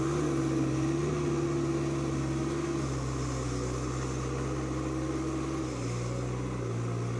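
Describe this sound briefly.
Merlo telehandler's diesel engine working as the machine drives over a grass silage clamp.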